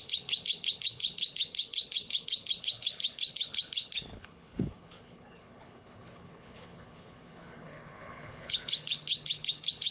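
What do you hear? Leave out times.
Plain prinia (prenjak sawah) singing.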